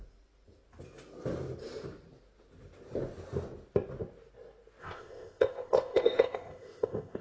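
A filled borosilicate glass drinking bottle being handled at a wooden table: rustling and knocks as it is set down, then a quick run of clicks and knocks in the last two seconds as its lid is screwed shut.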